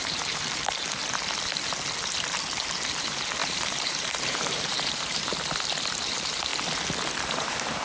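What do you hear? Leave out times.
Rain shower falling steadily, an even patter with single drops tapping close by now and then.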